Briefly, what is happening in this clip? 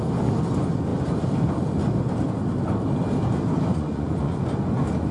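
Train running through the station, a steady low rumble of wheels on the rails with some clatter.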